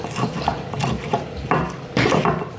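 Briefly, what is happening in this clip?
Stone pestle crushing and grinding raw chillies, tomato and garlic in a stone mortar (Indonesian cobek and ulekan). Irregular stone-on-stone scraping and knocks.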